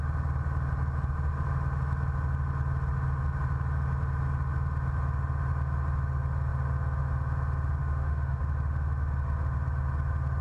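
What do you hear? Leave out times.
Light single-engine propeller airplane's engine and propeller droning steadily in flight, heard from inside the cockpit.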